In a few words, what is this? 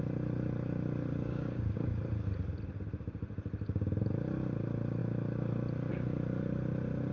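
motorcycle engine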